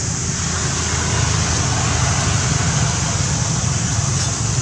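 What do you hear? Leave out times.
Steady outdoor background noise.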